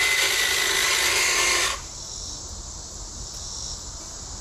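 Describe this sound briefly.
Cordless brushless hedge trimmer running in two bursts with a steady whine, its reciprocating blades cutting shrub growth.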